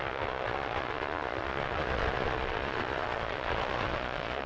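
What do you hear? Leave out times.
Jet engines of a Japan Airlines Boeing 767-300(ER) on its landing rollout after touchdown.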